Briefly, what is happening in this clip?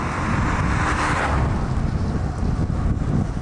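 Steady wind rumble on the microphone of a camera moving along with a cyclist on a road.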